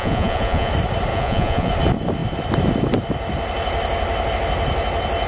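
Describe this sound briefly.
Class 66 diesel-electric locomotive's two-stroke V12 diesel engine idling at a standstill: a steady low rumble with steady whining tones on top.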